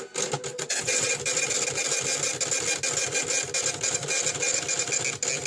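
A small machine chattering rapidly: a few separate clicks at first, then a dense, steady clatter from about half a second in, with a thin steady whine running through it.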